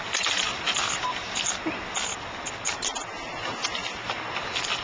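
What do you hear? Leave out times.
A rifle drill team handling drill rifles without spoken commands.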